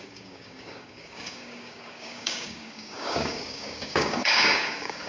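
Handling noises during the fitting of a glass shower door: a few sharp clicks and knocks with two short rushing, scraping noises, the second and loudest about a second before the end.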